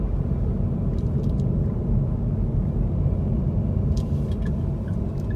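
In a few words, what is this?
car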